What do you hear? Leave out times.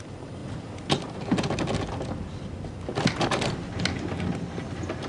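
An airliner lavatory's folding door being handled, pushed shut and latched.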